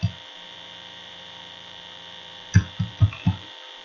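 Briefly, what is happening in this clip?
Computer keyboard keystrokes: about a dozen short, dull taps in small clusters as a six-digit code is typed, over a steady electrical hum.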